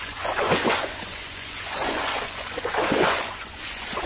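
Irregular swishing and rustling of someone moving through tall grass, four or five soft sweeps over a steady hiss.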